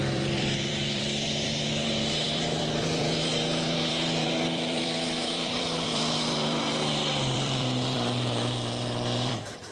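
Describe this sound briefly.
Diesel engine of a Dodge Ram pickup held at full throttle while pulling a sled.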